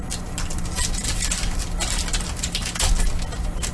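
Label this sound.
foil wrapper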